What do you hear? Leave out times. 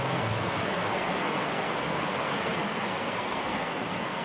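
Steady rain falling, an even hiss of drops on leaves and water.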